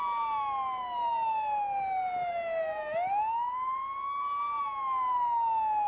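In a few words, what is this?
siren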